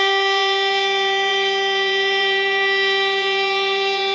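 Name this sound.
siren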